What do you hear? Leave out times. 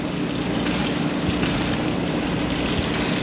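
Waterfront ambience: a steady low mechanical hum, like a distant engine or machinery, under a constant rush of wind and water noise.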